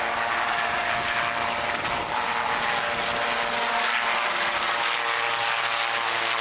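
Marine Corps presidential-fleet helicopter in flight close by, a loud, steady mix of rotor noise and turbine whine.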